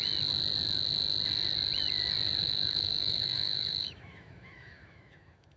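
Savi's warbler reeling: a continuous high-pitched buzzing trill that stops abruptly about four seconds in. Other birds call briefly behind it, and then the background fades away to silence.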